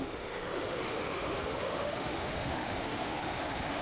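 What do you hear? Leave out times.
Anar (flower-pot) fountain fireworks mounted on a spinning fan's blades, hissing steadily as they spray sparks.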